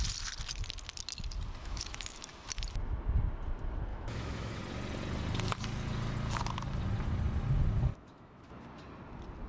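Loose plastic pieces of a crushed Rubik's cube clattering and clicking as a hand stirs them on asphalt. Then a car rolling slowly on the road, its low engine hum steady for about four seconds before it stops suddenly.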